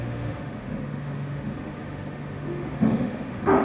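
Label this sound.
car engine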